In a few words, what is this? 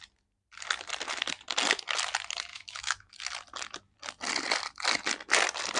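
candy wrapper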